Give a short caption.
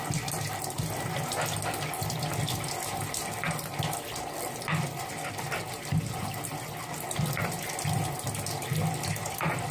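Stone pestle grinding and mashing sambal of fried eggplant, tomato and chili in a stone mortar (ulekan and cobek).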